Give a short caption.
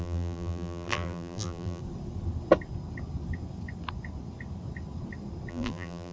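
Low rumble of a vehicle rolling slowly along a street.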